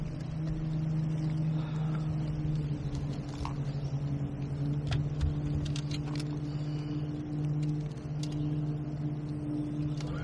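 Steady low hum of a boat motor, with a few sharp clicks and knocks from tackle being handled about three to five seconds in.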